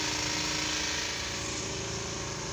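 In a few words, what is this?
engine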